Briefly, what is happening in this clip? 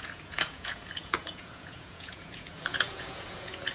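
Two cats chewing dry kibble from their bowls: faint, irregular crunches and clicks.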